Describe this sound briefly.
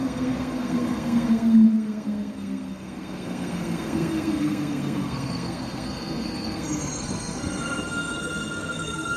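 Rubber-tyred Santiago Metro Line 5 train pulling into a station and braking to a stop.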